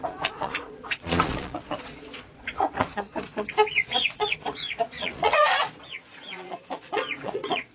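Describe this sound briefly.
Hens clucking and calling.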